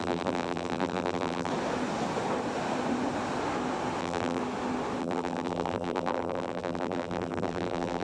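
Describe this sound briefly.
BVG class IK U-Bahn train at an underground platform.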